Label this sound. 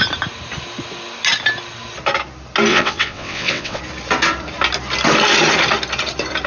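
scrap metal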